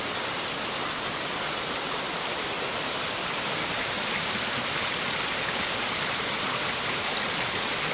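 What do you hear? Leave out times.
Steady rush of a low, wide spring-fed waterfall, with groundwater pouring out through gaps in a mossy rock face.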